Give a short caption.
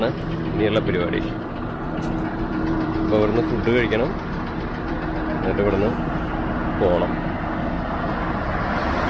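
Ashok Leyland tourist bus's diesel engine idling with a steady hum, with snatches of voices nearby.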